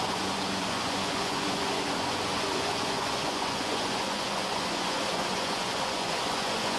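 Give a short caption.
Waterfall cascading down rock steps and water running between boulders below: a steady rush of falling water.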